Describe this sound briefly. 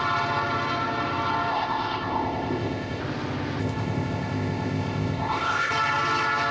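Bessemer & Lake Erie diesel freight locomotive sounding its air horn for a grade crossing in the standard pattern: long, long, short, long. After the last blast the lead locomotives pass close by, their diesel engines running and wheels rolling over the rails.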